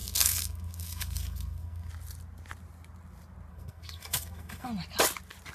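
Rustling and crunching of dry leaves and debris underfoot, with several sharp knocks and a steady low rumble of the phone being handled.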